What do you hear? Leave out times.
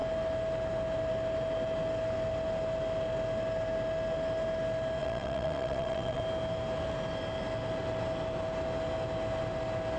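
Helicopter cabin noise in flight: a loud, steady engine and rotor drone with a high-pitched whine held at one pitch.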